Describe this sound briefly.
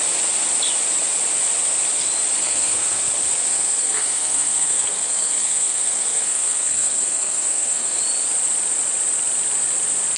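Insects droning in a steady high-pitched chorus.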